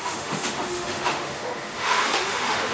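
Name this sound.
gas torch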